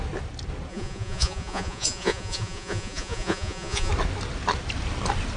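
Close-up eating sounds: a person chewing fish with wet lip smacks and mouth clicks, a few short irregular smacks a second, the loudest about two seconds in.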